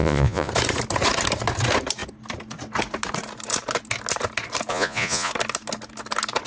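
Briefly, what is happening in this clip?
Cardboard box and plastic packaging of an action figure being opened at fast-forward speed: a dense run of rapid crinkling, tearing and clicking, with a few dull handling thumps.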